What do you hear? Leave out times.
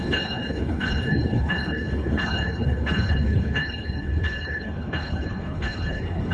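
Siemens Charger diesel locomotive on an Amtrak Pacific Surfliner train.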